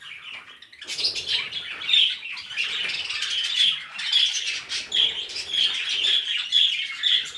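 A flock of budgerigars chattering: a dense, continuous run of short chirps and warbles, faint at first and fuller from about a second in.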